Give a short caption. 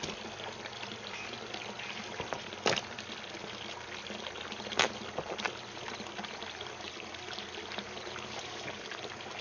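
Steady pouring, trickling water, with a few sharp clicks or knocks scattered through it.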